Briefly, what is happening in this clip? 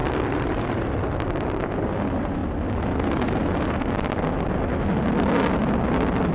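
Rocket engines and strap-on solid boosters firing during ascent: a steady, deep rumble with a crackle running through it.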